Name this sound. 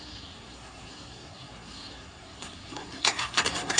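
keys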